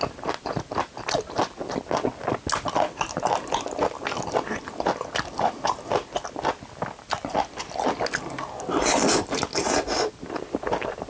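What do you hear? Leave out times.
Close-miked eating of Chapagetti noodles with fried eggs: steady wet chewing and sticky mouth clicks.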